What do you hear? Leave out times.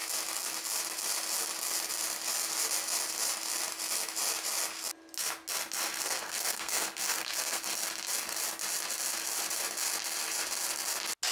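Flux-core arc welding crackling and sizzling steadily.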